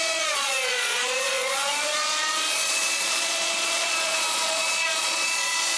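Bosch router running at full speed, its bit cutting wood. The whine sags in pitch about a second in as the bit takes load, then climbs back and holds steady.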